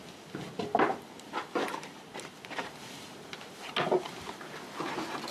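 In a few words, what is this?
wood fire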